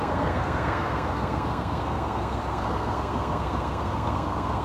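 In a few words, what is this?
lock paddle gear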